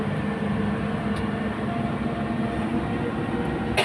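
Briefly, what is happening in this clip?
Bus engine and road noise heard from inside the passenger cabin, a steady hum while the bus drives along.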